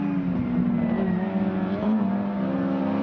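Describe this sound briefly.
BMW E36 M3 drift car, tuned to 381 hp, its engine revving up and dropping back again and again as it drifts through the corners.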